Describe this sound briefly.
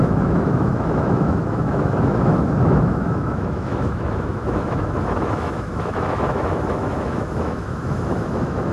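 Speedboat running at speed over open sea: a steady, loud mix of engine, water rushing past the hull and wind buffeting the microphone.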